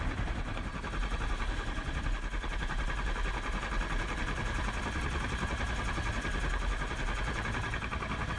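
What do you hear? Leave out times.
Military helicopter's rotor and turbine running loud and steady in a hover during a hoist rescue, a rapid blade chop under a constant engine whine, heard from the open cabin door.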